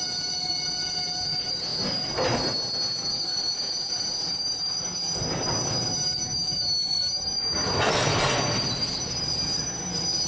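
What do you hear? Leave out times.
Freight train's cars of blue waste containers rolling past, the steel wheels squealing in a steady high ring of several tones.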